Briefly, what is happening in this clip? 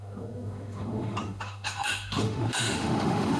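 Small metal model railway wagons on a coupler demonstration track rumbling as they roll, in two runs, with repeated metallic clanks and clicks as the wagons knock together and their couplers engage.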